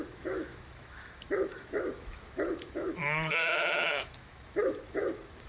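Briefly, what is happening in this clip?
Dog barking in repeated clusters of two to four barks, an alarm at a bald eagle perched in a tree over the lambs' yard.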